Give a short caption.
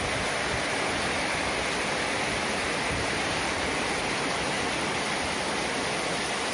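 Heavy rain falling as a steady, even hiss.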